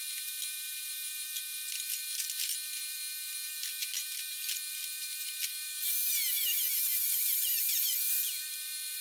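Scrap sheet-steel pieces being handled: scattered light clinks and taps of metal, then from about two-thirds of the way in a couple of seconds of metal scraping against metal.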